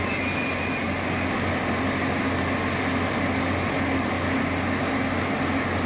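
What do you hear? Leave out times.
SUZ 500 track-renewal train's machinery running steadily as it creeps along the track.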